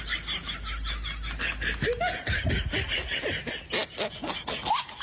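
Laughter: a long run of quick, high-pitched laughs, several a second, cut off abruptly near the end.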